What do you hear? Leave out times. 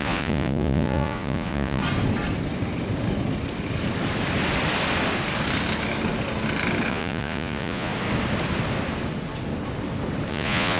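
Small waves washing up onto a sandy beach.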